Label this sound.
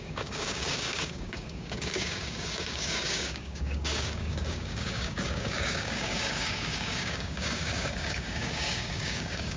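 paper wrapper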